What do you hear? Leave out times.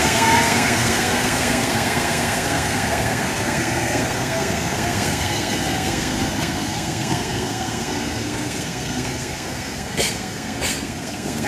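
Freight train passing.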